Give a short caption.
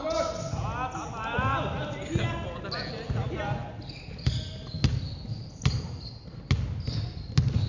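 Live game sound in a reverberant indoor sports hall: a basketball bouncing repeatedly on the court as it is dribbled, with players' voices calling out now and then.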